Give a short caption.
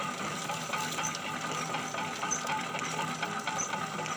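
Sugarcane crushing mill running steadily, its gears and rollers crushing cane stalks fed in by hand.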